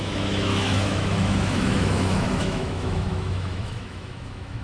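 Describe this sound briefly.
A motor vehicle passing on the road.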